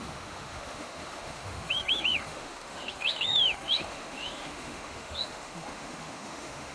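Steady rush of water from the stream and tidal flats, with a bird giving short arched calls in several quick groups from about two seconds in until past the middle.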